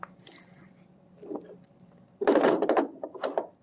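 Hand tools and brass fittings being handled and set down on a table while items come out of a soft tool bag. A few light clicks come first, then a burst of clattering and rustling about halfway through, with a shorter burst after it.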